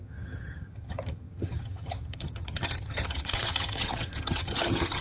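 A foil-lined trading-card pack wrapper being torn open and crinkled by hand. Scattered crackles start about two seconds in and become steady crinkling and tearing.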